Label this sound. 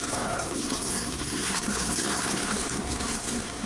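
pouring water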